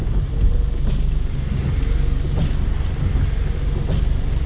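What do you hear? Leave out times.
Peugeot 205 XS's 1.4-litre carburetted four-cylinder engine, heard from inside the cabin.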